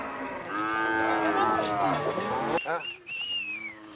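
A herd of cattle mooing: several long calls overlap for about two seconds from a second in. Then it goes quieter, with a single high call that falls in pitch near the end.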